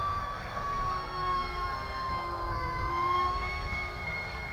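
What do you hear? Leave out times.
Electric motor and propeller of a HobbyKing PrimeJet Pro RC model plane in flight on a 4S LiPo, a high whine that drifts up and down in pitch with throttle.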